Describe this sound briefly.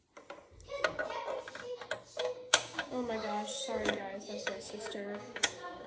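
A child talking indistinctly, with light knocks and clicks of plastic fingerboard ramp parts and a rail being set down on a wooden table.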